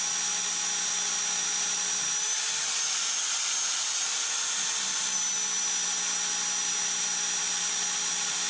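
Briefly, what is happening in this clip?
Red corded rotary hammer drill running continuously, boring down with a 12 mm bit into a grey mineral surface.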